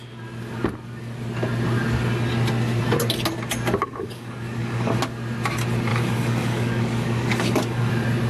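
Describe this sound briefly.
Dixie Narco 5591 vending machine refrigeration unit running: a steady electric hum over airflow noise, with scattered ticks and rattles.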